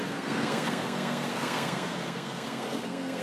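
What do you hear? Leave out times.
Road traffic: a steady din of passing cars and engines.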